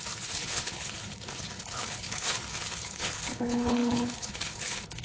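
Clear plastic bag of diamond-painting drills crinkling as it is handled and turned over, with a short steady hum about two-thirds of the way through.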